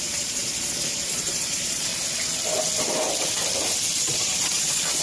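Thick ribeye steaks frying in butter and oil in a pan, a steady sizzling hiss.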